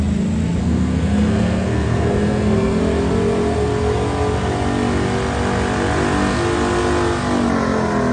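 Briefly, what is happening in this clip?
Gasoline pickup truck engine at full throttle pulling a weight-transfer sled.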